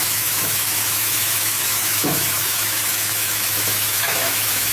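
Marinated chicken pieces sizzling as they hit the hot pot of sautéed garlic, tomato and lemongrass, a steady frying hiss. Two short knocks come about two and four seconds in.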